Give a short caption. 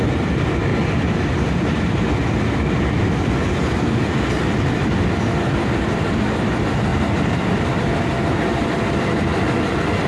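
CC206 diesel-electric locomotive's engine running steadily beside the platform.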